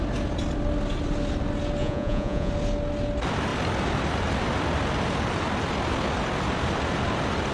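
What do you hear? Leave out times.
Match factory machinery running.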